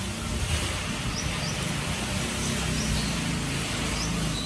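Short bird chirps every second or so over a steady low rumble like a distant engine.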